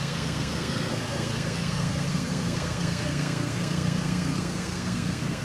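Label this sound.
ambient noise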